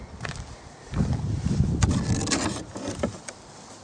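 Broken shale slabs shifting in a plastic bucket as they are rummaged through, with rough scraping and a few sharp clicks of stone on stone.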